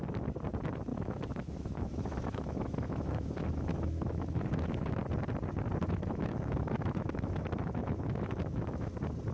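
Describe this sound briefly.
Motorcycle heard from the pillion seat while riding: the engine running along under heavy wind buffeting on the microphone.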